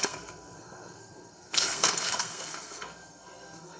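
Tongs clicking and scraping in a glass casserole dish as shredded vegan cheese is spread over pasta, with a louder scrape about two seconds in.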